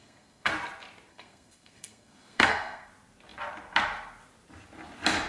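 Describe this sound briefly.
Irregular plastic clicks, knocks and light rattling of a 3D-printed toy planetary concrete mixer being handled, its drum tilted and its crank turning the plastic gears.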